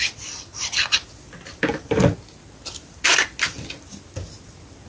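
Cardstock being handled: a few short paper rustles and rubs as a small paper label is glued and pressed down onto a card tag, the two loudest about two and three seconds in.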